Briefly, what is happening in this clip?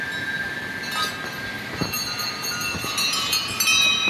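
Metal bells ringing.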